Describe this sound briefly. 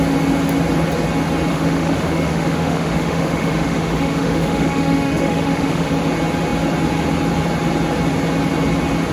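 Mori Seiki ZT 1000Y CNC lathe running idle.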